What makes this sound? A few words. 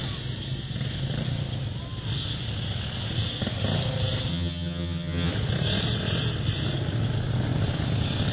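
lawn mower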